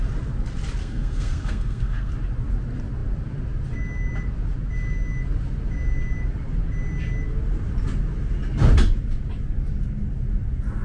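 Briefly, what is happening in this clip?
Tram standing at a stop with a steady low hum.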